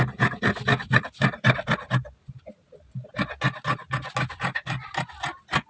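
Fabric scissors snipping through folded fabric, a quick run of short cuts about five or six a second, pausing for about a second midway, then cutting on.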